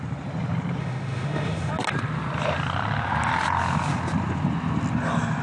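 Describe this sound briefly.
Two 1000 cc ATV engines, an Arctic Cat Thundercat and a Can-Am, running.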